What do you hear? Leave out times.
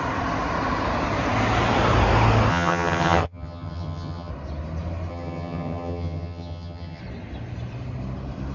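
Road traffic noise.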